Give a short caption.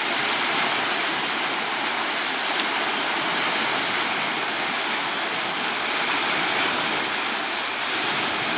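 Steady rushing water noise, with two brief dips where the sound drops out for an instant.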